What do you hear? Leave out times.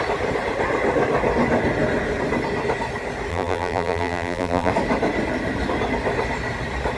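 The Ghan passenger train's stainless-steel carriages rolling past over a rail bridge, the wheels clacking in a steady repeating rhythm as car after car goes by.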